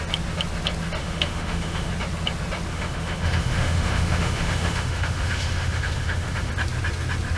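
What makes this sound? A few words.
dog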